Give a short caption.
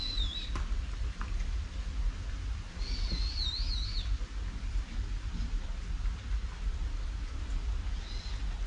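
Steady rain with a deep rumble, and a bird calling over it.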